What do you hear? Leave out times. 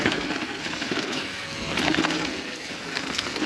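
Orbea Occam mountain bike ridden fast downhill: the rush of tyres over dirt and a wooden ramp, with scattered knocks and rattles from the bike over the rough trail, under steady wind noise on the helmet-mounted microphone.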